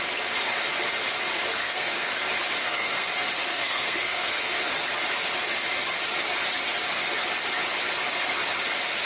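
Steady, even rush of water from a running tap, unchanging throughout.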